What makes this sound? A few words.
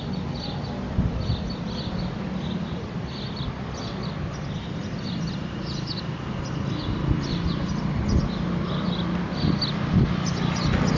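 beeps and birds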